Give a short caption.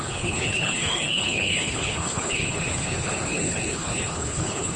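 Wild birds calling.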